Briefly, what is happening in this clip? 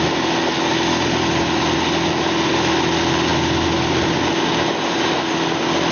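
Longtail boat engine running steadily under way, a continuous drone.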